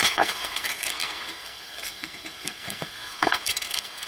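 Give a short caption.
Scattered clicks, taps and light clinks of a small metal hand tool and a bottle cap being handled on a wooden workbench.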